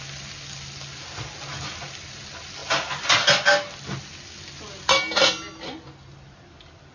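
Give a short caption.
Chopped okra frying in hot oil in a nonstick frying pan, with a steady sizzle. A spatula stirs and scrapes against the pan now and then.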